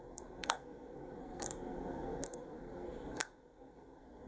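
Fingers poking and pressing into a sticky slime, giving about five sharp sticky clicks and pops, the loudest near the end.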